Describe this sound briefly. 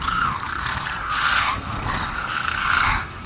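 A large flock of demoiselle cranes calling together.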